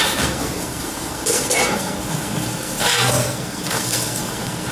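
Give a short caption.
Kitchen clatter: irregular clinks and knocks of dishes and utensils being handled, over a steady low hum.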